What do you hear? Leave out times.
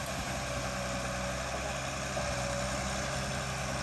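Diesel engine of a tracked excavator running steadily while its arm and duckbill bucket swing back over the barge, a low even hum with a steady higher tone above it.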